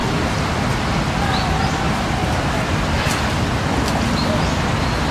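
Outdoor zoo ambience: a steady low rumble of background noise with faint voices and a few short, high chirps from small birds.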